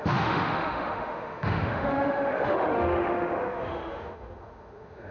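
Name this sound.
volleyball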